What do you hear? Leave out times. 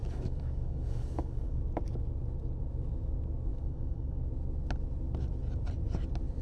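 Steady low hum inside a car cabin, with a few light clicks and scrapes of a plastic spoon against a paper soup cup as someone eats.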